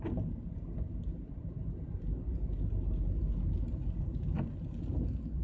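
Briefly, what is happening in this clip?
Car interior noise while driving on a wet road: a steady low rumble of engine and tyres.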